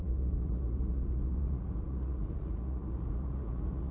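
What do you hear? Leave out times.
Steady low rumble of road and engine noise inside a moving car cruising on a highway.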